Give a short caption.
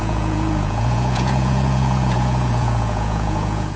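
JCB 3DX backhoe loader's diesel engine running under load as it works its front bucket, revving up and down.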